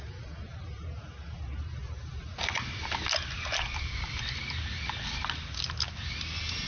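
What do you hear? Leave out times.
Metal hand tools clicking and clinking as a ratchet and socket extensions unscrew a spark plug from a Chevy Cruze 1.4-litre turbo engine.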